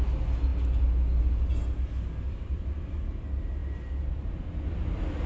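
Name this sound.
vehicle engine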